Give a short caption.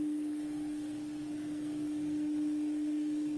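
Blue Elephant 2131 ATC CNC router spindle running with a constant mid-pitched whine while the bit routs a letter groove into the board, over a steady rushing hiss of cutting.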